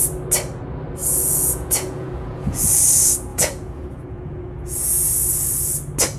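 Four short bursts of high-pitched hissing, each followed by a sharp click, over a faint steady hum.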